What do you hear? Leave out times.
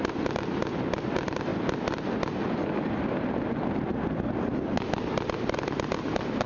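Aerial fireworks display: shells bursting in a dense, unbroken barrage of bangs and crackling.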